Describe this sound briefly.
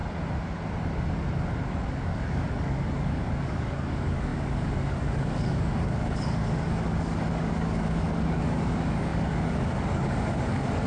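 Downtown road traffic.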